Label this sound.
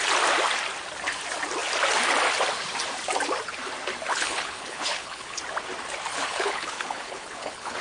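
sea waves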